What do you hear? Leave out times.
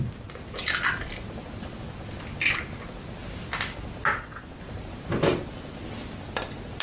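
Metal spoon and fork clinking and scraping against a glass mixing bowl as pancake batter is made. First come a series of separate taps and clinks.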